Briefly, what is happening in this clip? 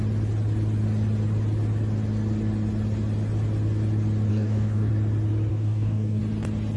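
Light propeller aircraft's piston engine droning steadily, heard inside the cabin.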